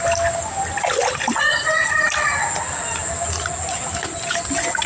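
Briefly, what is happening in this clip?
River water trickling faintly over rocks at the bank.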